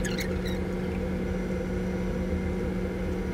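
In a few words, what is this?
hum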